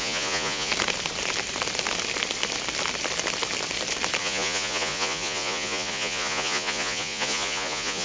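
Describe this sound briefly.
Steady rain: a dense, even patter of many small drops.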